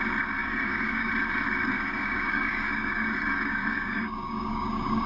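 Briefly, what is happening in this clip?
Metal lathe boring the inside of a spinning round workpiece with a boring bar: a steady cutting hiss and whine over the hum of the running lathe.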